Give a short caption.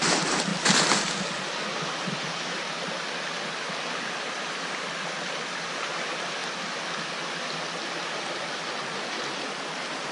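Creek running high after a thaw and heavy rain: a steady rush of flowing water.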